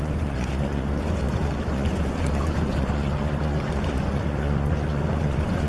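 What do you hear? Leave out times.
Passenger motor vessel passing at speed: a steady low rumble with the rush of water from its bow wave.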